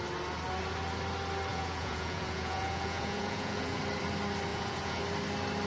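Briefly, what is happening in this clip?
Self-loading garbage truck's engine running steadily while its hydraulic loader arm tilts a compactor container: a continuous drone with several held tones that drift slightly in pitch.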